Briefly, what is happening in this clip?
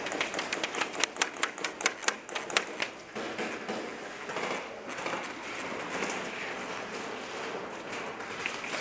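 Airsoft gun firing on full auto.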